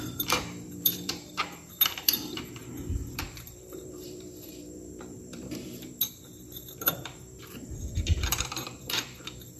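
Light metal clinks and ticks of a wrench and a long steel lever bar being worked on a motorcycle engine's gear nut to loosen it. The sharpest click comes just after the start, with a short cluster of clinks and scrapes about eight and a half seconds in.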